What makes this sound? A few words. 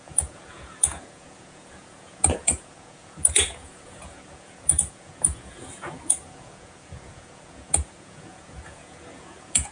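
computer mouse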